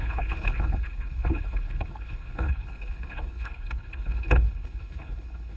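Small sailboat under way: wind rumbling on the microphone and water noise, with a few sharp knocks about two and a half and four and a half seconds in.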